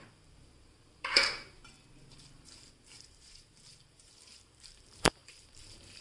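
A metal spoon stirring minced mutton in a stainless-steel bowl: a few soft knocks against the bowl, then one sharp click about five seconds in.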